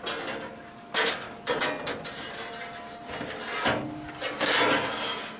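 Irregular scraping, rubbing and clicking as a fiberglass fish rod is worked inside a metal-stud drywall wall and pulled out through the jack hole by hand, with the loudest scrape a little before the end.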